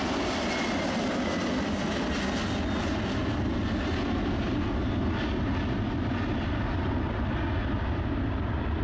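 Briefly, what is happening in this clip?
Boeing 747 freighter's four jet engines at take-off power.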